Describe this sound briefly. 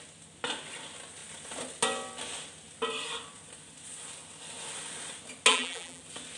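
Metal spatula scraping and clanking irregularly against a steel wok while stirring food frying in hot oil, with sizzling under the strokes.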